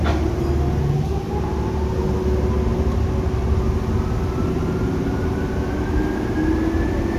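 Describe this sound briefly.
Tokyu 8500 series electric train's Hitachi traction motors whining.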